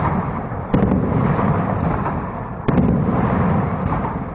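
Aerial fireworks shells bursting: two sharp bangs, about a second in and near three seconds in, each a quick double crack, and each followed by a long rumbling echo.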